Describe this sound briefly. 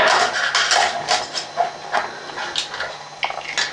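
Wooden dog puzzle toy being worked by a small dog: its lids and boxes are nosed and pawed open and give a scattered run of light wooden and plastic clicks and knocks.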